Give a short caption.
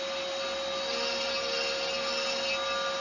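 CNC router spindle running with a steady high whine as its bit mills the maze channels into a wood sheet.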